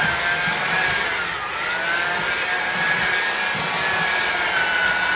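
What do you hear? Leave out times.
An electric power tool running steadily under load, with a whine that wavers in pitch.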